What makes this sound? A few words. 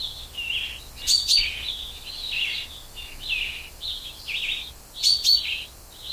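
bird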